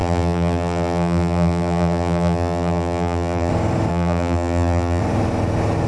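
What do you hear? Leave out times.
Mooney single-engine piston airplane's engine and propeller droning steadily in flight, heard from inside the cabin.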